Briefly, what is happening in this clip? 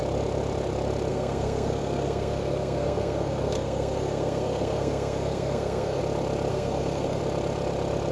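VW Passat B4's 1.9 TDI four-cylinder turbodiesel cold-started at −10 °C with no exhaust system fitted.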